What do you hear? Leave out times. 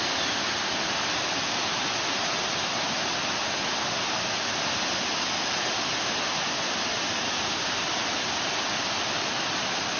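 Steady rushing of flowing water, an even hiss that does not change.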